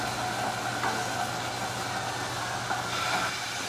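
Sea scallops sizzling in a hot non-stick pan on a gas burner at medium-high heat: a steady hiss of searing.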